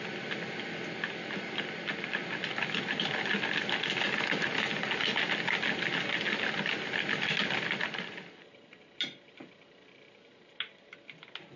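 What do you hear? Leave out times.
Wire whisk beating thick okara cake batter in a ceramic bowl: rapid clicking of the wires against the bowl, growing louder.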